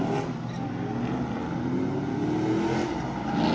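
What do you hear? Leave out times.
Pickup truck engines revving hard again and again, each rev rising in pitch, with tires screeching on the asphalt as the trucks spin donuts doing burnouts.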